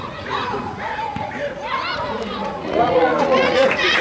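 Several voices shouting and calling over one another around a football pitch, louder and higher-pitched near the end.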